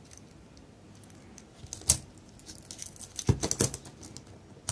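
Metal link bracelet of a vintage Omega Constellation watch clicking and clinking as the watch is handled: one sharp click about two seconds in, a quick cluster of clicks around three and a half seconds, and one more near the end.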